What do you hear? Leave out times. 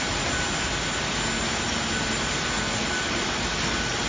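A flat-surface labeling machine and its conveyor running, giving a steady mechanical hum with a faint steady high whine.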